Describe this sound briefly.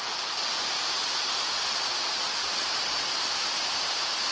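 Heavy rain pouring steadily, an even loud hiss of rain falling on pavement, grass and buildings.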